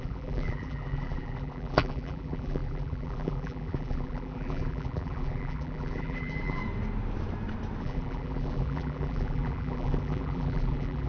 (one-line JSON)
{"title": "Night Walk, Aldeburgh, Suffolk, UK - Walk", "date": "2021-07-08 22:21:00", "description": "Beginning and ending near The White Hart pub this walk at 10pm records the end of a sunny day in a town now quiet. Some voices, snatches of a football game on TV through open windows, gulls and the occasional car.", "latitude": "52.15", "longitude": "1.60", "altitude": "9", "timezone": "Europe/London"}